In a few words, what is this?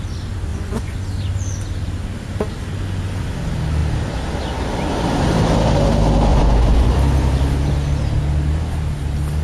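car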